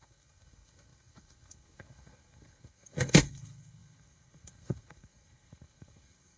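A loud knock against the car about three seconds in, then a smaller one about a second and a half later, heard from inside the cabin: a passing bison's body bumping the side of the car.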